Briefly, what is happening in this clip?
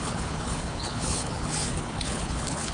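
Light, irregular patter and clicks of a leashed pug and its walker stepping on a concrete sidewalk, over a steady outdoor background hiss and low hum.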